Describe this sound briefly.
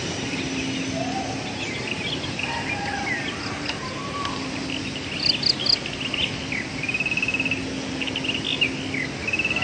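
Small birds chirping and calling in the trees with many short, quick notes.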